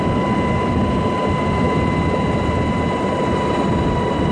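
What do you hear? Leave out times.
Helicopter in low flight: steady engine and rotor noise, with a constant high whine running through it.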